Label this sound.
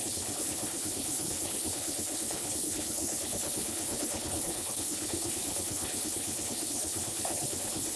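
electric motor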